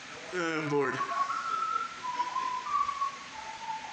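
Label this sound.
whistling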